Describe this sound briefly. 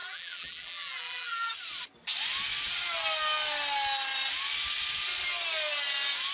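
Angle grinder with a thin 2 mm cutting disc cutting through a rusted steel car body panel: a hiss of cutting under a whine that wavers up and down in pitch as the disc bites.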